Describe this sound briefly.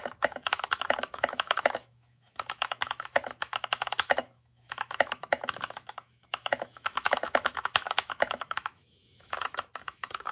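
Typing on an EPOMAKER GK61XS 60% mechanical keyboard fitted with lubed InvoKeys Matcha Latte switches.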